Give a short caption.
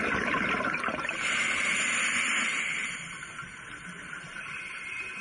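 Scuba diver breathing through a regulator, heard from the camera underwater.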